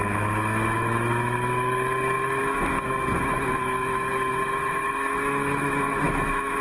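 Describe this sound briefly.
Onboard sound of a racing kart's two-stroke engine at race pace.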